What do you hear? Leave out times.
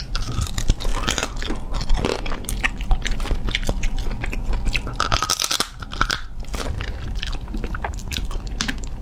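Close-miked crunching and chewing of spicy cooked crab claws, with repeated short cracks of shell being broken and bitten.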